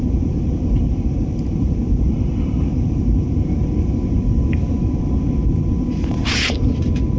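Steady low rumble of background noise with a faint steady high tone, and a short rustle about six seconds in.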